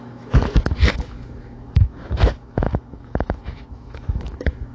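A person gulping a soft drink from a large paper cup: a string of irregular short, low swallowing sounds, about a dozen in all.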